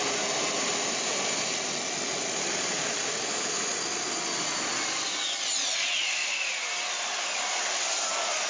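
Four-turbine mini pulling tractor running at full power under load, a loud, steady turbine roar and hiss. About five and a half seconds in, a high whine falls steeply in pitch.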